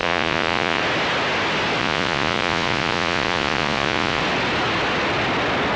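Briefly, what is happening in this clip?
Falcon 9 first stage's nine Merlin engines at liftoff: a steady, dense rushing noise that holds an even level throughout.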